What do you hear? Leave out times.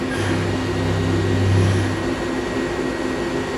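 CNC milling machine running a toolpath on a hardened 60 HRC steel pin: a steady machine hum.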